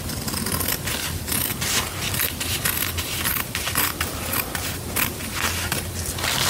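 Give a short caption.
Scissors cutting through a paper towel.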